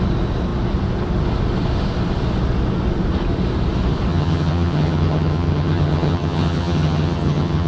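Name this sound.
ferry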